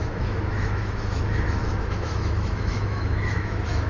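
A spoon stirring thick moong dal and rice dosa batter in a bowl, mixing in salt: a run of short, soft scraping strokes over a steady low hum.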